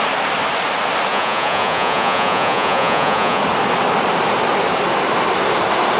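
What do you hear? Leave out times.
Ocean surf breaking and washing onto a rocky beach.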